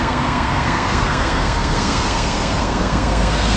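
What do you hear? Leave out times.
Road traffic.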